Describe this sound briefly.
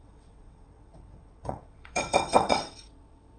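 Metal wire whisk clinking against the side of a glass mixing bowl while stirring dry flour: one knock.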